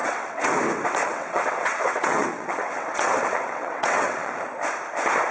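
A string of handgun shots fired in quick succession, about a dozen at an irregular pace of roughly two a second, each ringing on between shots. The sound drops out for an instant near the end.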